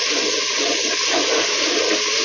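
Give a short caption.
Garlic-ginger paste sizzling in hot oil in a pan as it is fried, a steady crackling hiss.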